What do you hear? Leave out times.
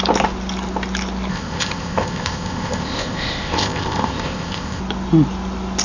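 Close-miked chewing and mouth sounds of someone eating pancakes and smoked sausage.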